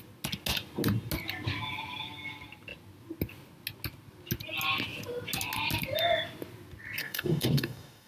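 Computer keyboard keys clicking quietly in irregular runs as code is typed.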